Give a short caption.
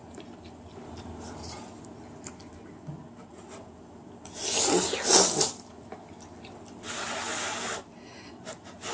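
A person slurping instant ramyun noodles from chopsticks, in a series of about eight loud slurps with short pauses between them.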